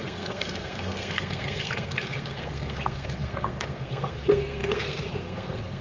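Liquid pouring from a plastic jug into an aluminium pot with a steady splashing. A single sharp clank about four and a half seconds in is the loudest sound.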